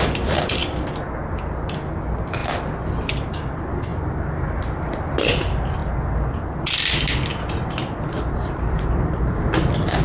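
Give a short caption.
A parcel being opened by hand.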